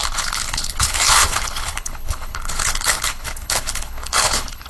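Foil trading-card booster pack wrapper being torn open and crinkled by hand, with a few sharper crackles.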